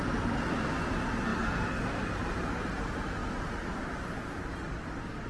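Rubber-tyred metro train running through the station, its steady rumble slowly fading.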